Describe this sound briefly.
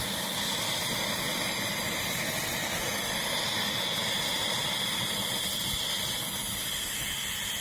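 Oxy-fuel cutting torch hissing steadily as its flame cuts through a steel beam.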